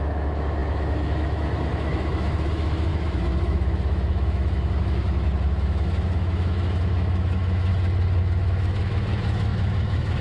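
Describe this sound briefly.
Diesel locomotive engine rumble.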